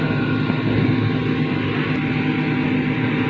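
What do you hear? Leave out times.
Steady low hum with a faint hiss, unchanging throughout, with no distinct knocks or clicks.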